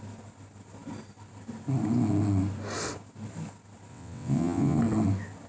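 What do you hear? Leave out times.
Rhythmic snoring.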